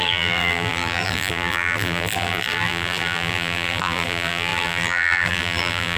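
A bird calling outdoors, four short calls, the loudest about five seconds in, with a few faint snips of kitchen scissors cutting through fish.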